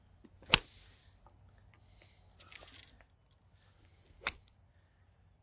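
Two golf iron shots: sharp cracks of the clubface striking the ball. The first, about a second in, is the louder; the second comes about four and a half seconds in.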